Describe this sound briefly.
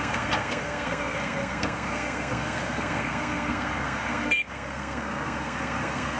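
Caterpillar 312C excavator's diesel engine running steadily as it digs and loads, with occasional clunks of soil and rocks dropping from the bucket into a dump truck's bed.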